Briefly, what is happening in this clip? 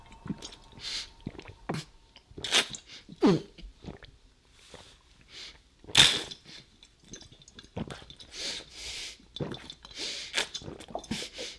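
A man gulping liquor straight from a bottle: irregular swallows and sharp, breathy gasps.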